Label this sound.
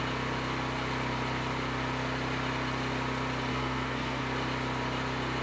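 sawmill engine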